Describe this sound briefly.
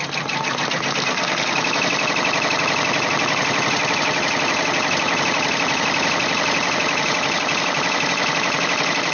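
Brother PR655 six-needle embroidery machine stitching, sewing a top stitch around the key fob.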